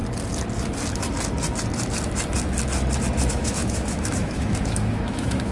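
Rapid, scratchy clicking of chopsticks stirring instant noodles in a cup noodle bowl, dying away about five seconds in. Underneath is a steady low rumble of street traffic.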